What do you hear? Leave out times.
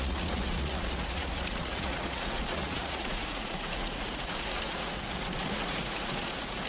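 Steady rain falling.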